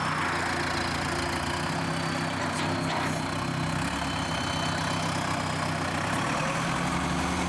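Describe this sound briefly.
John Deere 5101E tractor's four-cylinder turbo diesel running as the tractor drives with its front loader.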